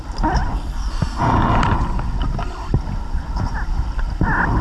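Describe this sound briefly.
Scuba diver breathing underwater.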